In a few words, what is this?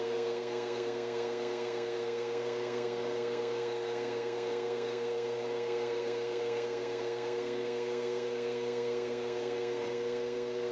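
small engine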